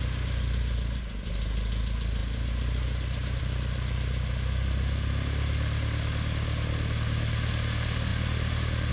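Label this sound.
light aircraft engine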